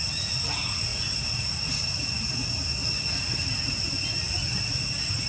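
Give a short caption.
Steady chorus of insects: a constant high-pitched drone at a few fixed pitches, over a low rumble.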